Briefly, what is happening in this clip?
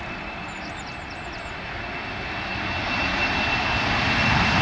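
Embraer E190-series airliner's twin GE CF34-10E turbofans at takeoff power, growing steadily louder as it rolls toward and past.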